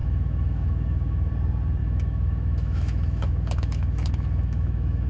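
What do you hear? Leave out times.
Steady low hum of an idling truck engine, with a few sharp clicks of metal tongs against a frying pan as shrimp are put in.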